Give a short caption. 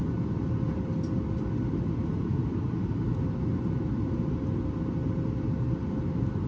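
Steady, loud cabin rumble of a Boeing 737 MAX 8's CFM LEAP-1B engines and airflow heard from a window seat behind the wing, with a faint steady hum above the rumble.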